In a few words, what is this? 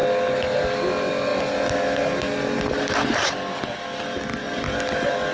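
motor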